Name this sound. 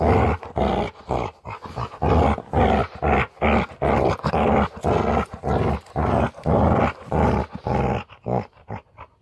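dog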